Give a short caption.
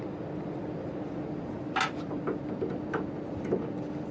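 Plastic pneumatic air tubing being handled and fitted into push-in connectors on the cabinet's valves.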